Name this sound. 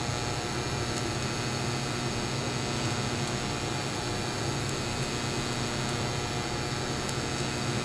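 TIG welder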